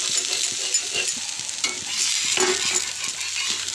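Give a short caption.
Chakuli pitha (rice-batter pancake) sizzling on a hot pan, with a spatula scraping and clicking against the pan as the pancake is loosened and turned.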